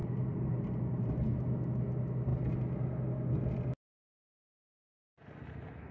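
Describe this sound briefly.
A car engine revving.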